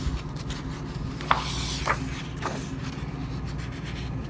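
A page of a picture book being turned by hand: paper sliding and rustling, with two short ticks about a second and a half and two seconds in.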